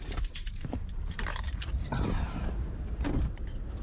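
Car keys on a key fob jangling and clicking in the hand while getting out of a car, with one loud thump a little over three seconds in.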